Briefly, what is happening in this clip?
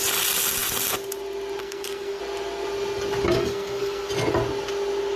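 Angle grinder with an abrasive disc grinding down weld on the body of an old vise, cutting in and out over several passes.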